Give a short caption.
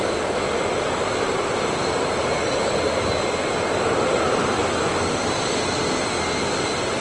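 Steady engine noise on an airport apron: a continuous rumble and hiss with faint, steady high whining tones, unbroken throughout.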